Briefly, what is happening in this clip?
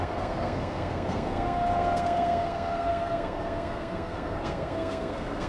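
Keihan Railway electric train running at speed, heard from inside the leading car: a steady rumble of wheels on rail with scattered light clicks.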